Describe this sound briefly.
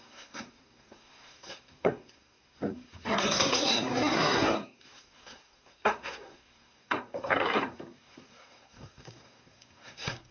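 Rusty Friedrich Dick steel files being handled and set down on a wooden workbench: a string of short knocks and clinks.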